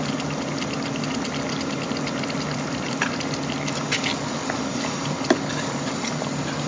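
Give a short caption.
Chicken korma gravy simmering and bubbling in an uncovered pot, over a steady low hum.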